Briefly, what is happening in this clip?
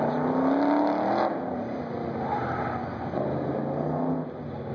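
A 1969 Chevrolet Camaro's engine revving up and down as the car works through an autocross course.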